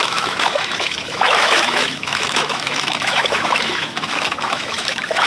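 Shallow river water trickling and splashing, with scattered sharp clicks and louder rushes of noise about one and a half seconds in and again near the end.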